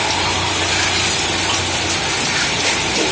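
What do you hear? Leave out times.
Several belt-driven metal-spinning lathes running together while hand-held tools press against spinning aluminium pot blanks, making a steady mechanical din with scraping hiss and occasional sharp metallic clicks.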